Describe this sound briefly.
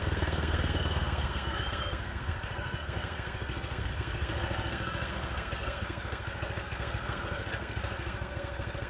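Small gasoline engine of a Harbor Freight Central Machinery portable band sawmill running steadily under load while the band blade cuts through a log.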